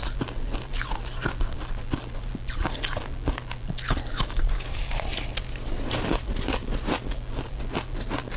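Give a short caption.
Close-miked crunching and chewing of crumbly frozen purple ice, in many irregular crackling bites. A low steady hum runs underneath.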